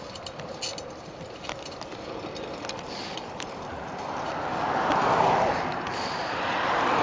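Riding noise from a fixed-gear bike rolling along a paved street: a steady hiss of tyres and air with scattered light clicks and rattles. The hiss swells twice in the last three seconds.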